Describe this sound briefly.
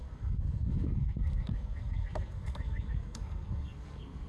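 Outdoor wind rumbling on the microphone, with occasional knocks as wooden hive boxes are handled.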